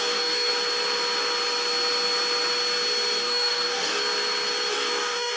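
Vacuum cleaner running steadily: an even rush of air with a steady motor whine.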